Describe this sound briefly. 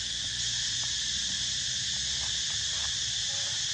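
Steady, unbroken drone of a forest insect chorus, several shrill tones held together without a pause.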